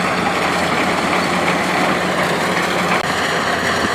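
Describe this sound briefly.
Kubota DC105X combine harvester working through standing rice: its diesel engine runs steadily under load together with the cutting and threshing machinery, one continuous loud mechanical noise.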